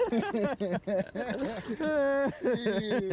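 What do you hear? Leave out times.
Indistinct talking and laughter from people nearby.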